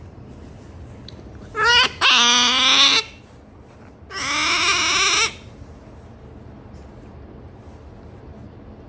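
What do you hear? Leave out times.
An otter's high-pitched whining calls.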